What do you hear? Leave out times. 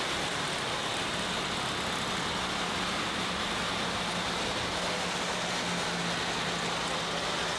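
Airbus A330-300 airliner's jet engines at taxi power.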